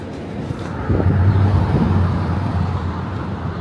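Road traffic: a motor vehicle's engine running close by, a steady low drone over road noise that starts suddenly about a second in.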